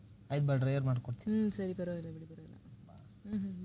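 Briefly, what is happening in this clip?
A person's voice in four drawn-out, wavering utterances with no clear words, over a steady high-pitched chirr like crickets.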